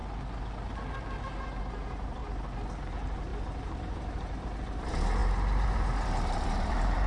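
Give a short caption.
An old Scania lorry's diesel engine running as it creeps forward.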